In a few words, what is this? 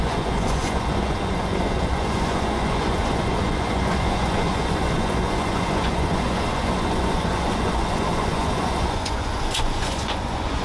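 kitchen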